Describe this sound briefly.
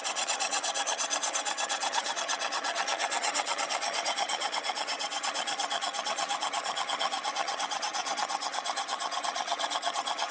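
Milling machine's face cutter skimming the gasket face of a Willys L-134 flathead cylinder head, taking a two-thousandths pass. It makes a steady cutting noise with a fast, even pulsing.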